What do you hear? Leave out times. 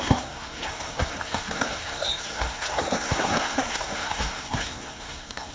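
Two dogs, a border collie mix and an Australian cattle dog, wading and splashing through shallow floodwater. The water sloshes and splashes in irregular bouts, with a few sharper splashes.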